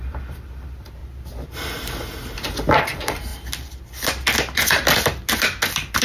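A deck of tarot cards being handled and shuffled by hand: a soft sliding rustle, then a quick run of sharp card flicks in the second half.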